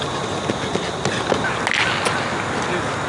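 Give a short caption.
Baseball practice.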